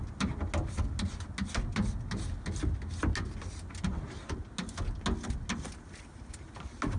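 A hand squeegee worked over wet window film on a truck cab's back window: a string of short, irregular scrapes and clicks over a low rumble.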